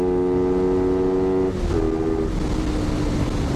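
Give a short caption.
Motorcycle engine running at road speed, with a steady rush of wind noise underneath.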